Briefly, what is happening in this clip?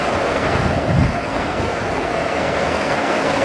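Plasser & Theurer track-maintenance train at work: conveyor belts carrying and tipping crushed ballast stone, a steady rush of stone and machinery with engine noise beneath.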